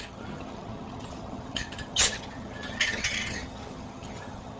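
A few short hissing bursts from an aerosol spray-paint can, the strongest about two seconds in and another about three seconds in, over a steady low hum.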